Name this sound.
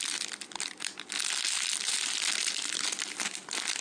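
plastic bag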